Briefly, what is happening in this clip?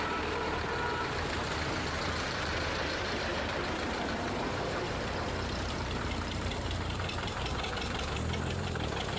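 A siren sounding in quick rising yelp sweeps, broken by several blasts of a horn and ending on a falling wail, over the steady running of tractor engines.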